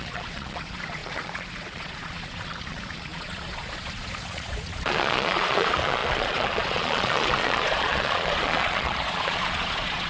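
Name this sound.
bicycle tyres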